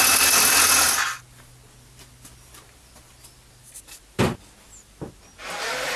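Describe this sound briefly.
Cordless drill boring into the milling machine's cast-iron casting to make the hole for a 6 mm mounting stud.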